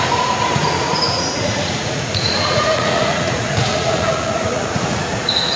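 Busy gymnasium hubbub echoing in a large hall: distant voices, volleyballs thudding on the hardwood floor now and then, and short high squeaks.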